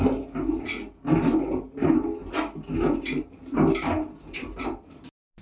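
A full metal beer cask being rolled and rocked about on a cellar floor, rumbling in repeated surges; it is being roused to bring the settled yeast back into suspension for secondary conditioning. The sound stops abruptly near the end.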